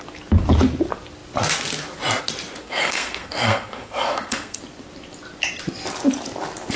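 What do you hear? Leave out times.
A man drinking in gulps and breathing hard in sharp, hissing breaths, his mouth burning from the extremely hot One Chip Challenge chip.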